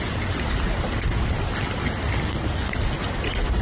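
Rain falling on wet pavement and standing water: a steady soft hiss, with a few sharp ticks of single drops landing close by.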